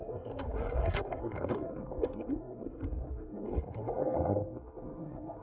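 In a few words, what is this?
water slide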